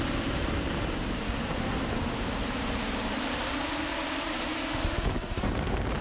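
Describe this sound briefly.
Storm 8 multirotor drone's motors and propellers humming steadily, picked up by the camera on board, with wind buffeting the microphone.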